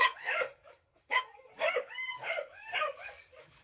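Phu Quoc Ridgeback puppies yipping and whining: a run of short high calls that rise and fall in pitch, most of them about two to three seconds in.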